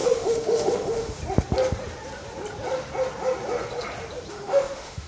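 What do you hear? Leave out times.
Young wolves whining and yipping in short, high, repeated calls while tugging at a cloth in play.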